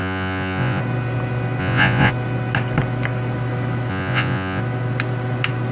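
About eight sharp, irregularly spaced clicks from a rotary encoder knob being turned notch by notch to step a frequency, starting about two seconds in, over a steady low electrical hum.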